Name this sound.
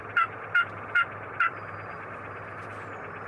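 turkey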